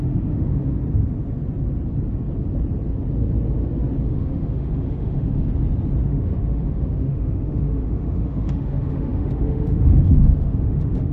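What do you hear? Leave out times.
Car engine and road noise heard from inside a moving car's cabin.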